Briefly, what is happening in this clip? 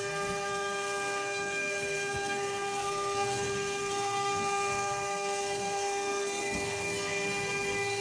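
The spindle motors of a four-spindle CNC router with rotary axes running at constant speed while their bits cut long workpieces turning in chucks: a steady whine with overtones over a rough cutting noise.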